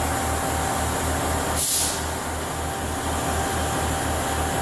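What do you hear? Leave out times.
Class 158 diesel multiple unit standing with its underfloor diesel engines idling.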